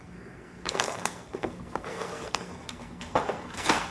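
Cardboard cookie boxes and crinkly plastic packages being picked up and cleared off a table: scattered rustling and light knocks, loudest about half a second in and again near the end.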